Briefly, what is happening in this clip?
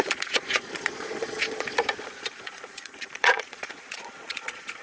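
Scattered clicks, knocks and light rattles of pressure-washer hoses and fittings being handled and laid out on paving.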